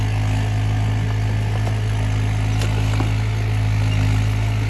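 Mahindra 575 tractor's diesel engine running steadily at a constant speed, an even low hum that holds without change.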